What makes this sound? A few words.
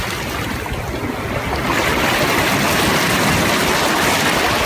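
ocean waves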